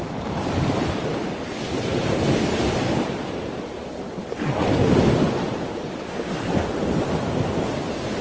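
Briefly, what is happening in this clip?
Ocean waves.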